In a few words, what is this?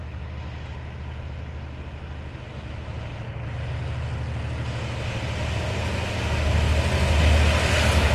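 freight train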